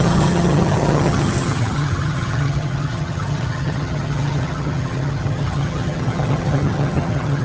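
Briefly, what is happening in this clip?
Class 37 diesel-electric locomotive 37884 and its English Electric V12 engine working hard under power ('thrash') as it approaches and passes at speed, hauling two unpowered Class 321 electric units. A high whistle rises over the engine note as it nears.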